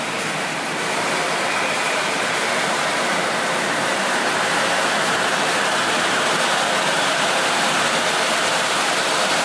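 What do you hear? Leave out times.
Silver stage firework fountain with red pistil, 5-metre spray, burning with a steady rushing hiss of spraying sparks.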